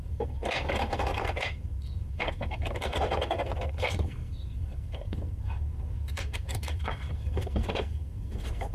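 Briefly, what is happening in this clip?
Reassembly handling of a Tektronix TDS2024C oscilloscope: scattered clicks, knocks and scraping as the plastic case parts are fitted and a hand screwdriver drives screws into the rear housing, over a faint low hum.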